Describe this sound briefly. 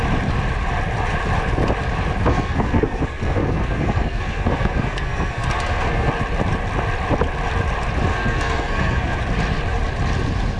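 Steady rush of wind over the microphone together with road noise from a moving ride, unbroken throughout, with faint steady tones underneath.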